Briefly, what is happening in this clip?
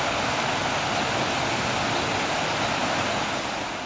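Water pouring over a mill weir into a pool.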